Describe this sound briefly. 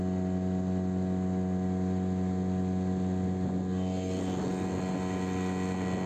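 Small boat outboard motor running at a steady speed, with its propeller lowered back into the water.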